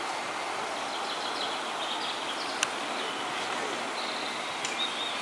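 Outdoor ambience: a steady background hiss with small birds chirping on and off, and one sharp click about two and a half seconds in.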